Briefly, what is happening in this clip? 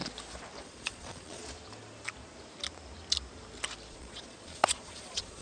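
Scattered sharp clicks and snaps with light rustling, irregular and sparse.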